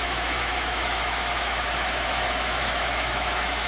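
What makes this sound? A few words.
milling machine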